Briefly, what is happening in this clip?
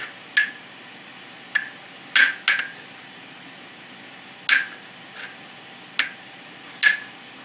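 Wooden rings of a stacking toy clicking and knocking against each other and the wooden post as a baby handles them: about fifteen short, sharp clicks at irregular intervals.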